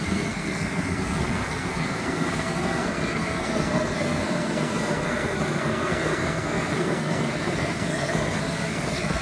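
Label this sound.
propane burner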